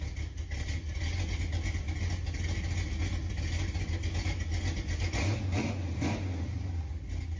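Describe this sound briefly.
Square-body pickup truck's engine running with a loud, steady drone and a brief rev.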